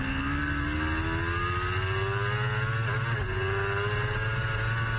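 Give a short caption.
Onboard sound of a racing superbike's engine held at high revs.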